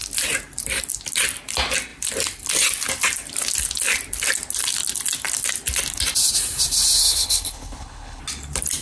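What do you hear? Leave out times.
Metal fork mashing banana and soft butter in a wooden bowl: irregular taps and scrapes of the tines on the wood, with soft squishing.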